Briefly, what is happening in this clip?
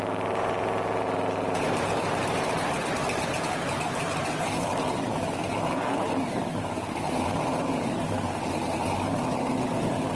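1957 Chevrolet Bel Air pro street car's engine idling. Its note wavers a little early on.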